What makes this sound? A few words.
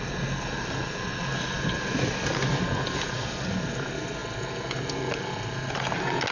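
ambient noise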